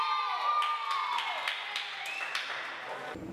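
A group of children hold the last sung note, then break into cheers, shouts and clapping, with one rising whoop. A little before the end the sound cuts off abruptly to a steady low outdoor rumble.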